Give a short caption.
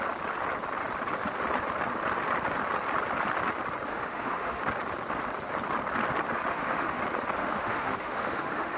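Steady rush of wind and road noise inside a moving vehicle travelling along a road.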